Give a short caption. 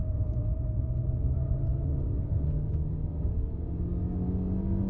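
2006 Mazda MX-5 NC's 2.0-litre four-cylinder engine running near full throttle at around 5,500 rpm through a Goodwin Racing Street single-exhaust muffler, heard from inside the cabin.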